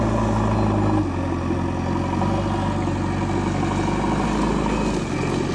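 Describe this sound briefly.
JCB backhoe loader's diesel engine running as the machine drives.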